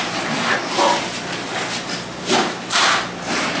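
Nylon strap being yanked tight in short rasping pulls through its buckle to cinch climbing sticks onto a hang-on tree stand, four pulls with the loudest near the end.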